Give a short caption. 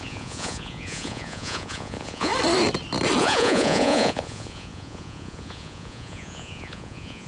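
Tent door zipper being pulled shut in two long zips.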